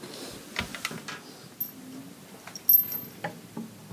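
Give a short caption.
Handling of a wooden boat cabin ladder and its parts.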